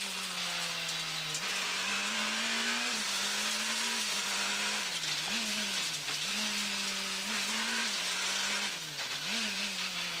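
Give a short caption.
Rally car's engine heard from inside the cabin, its pitch climbing and dropping again and again as it is driven hard, over loud tyre and road noise.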